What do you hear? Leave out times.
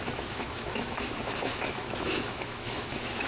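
Close-miked chewing and biting of a Philly cheesesteak skillet, with many irregular wet mouth clicks and smacks over a steady low hum.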